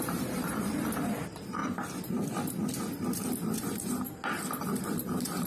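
Cumin and ginger being ground to paste on a stone sil-batta: the stone muller scrapes back and forth over the grooved stone slab in a steady rhythm of about two to three strokes a second. A sharp knock about four seconds in.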